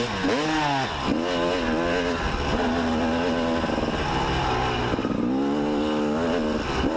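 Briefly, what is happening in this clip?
1998 Kawasaki KX250 two-stroke dirt bike with V-Force reeds and an FMF exhaust, ridden hard: the engine's pitch climbs and falls again and again as the throttle is opened and shut through the gears.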